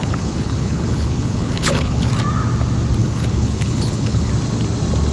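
Steady outdoor background noise with a few faint, light clicks, one sharper click about one and a half seconds in.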